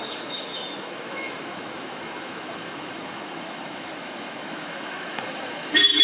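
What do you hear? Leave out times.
Steady outdoor rushing noise with no clear pattern.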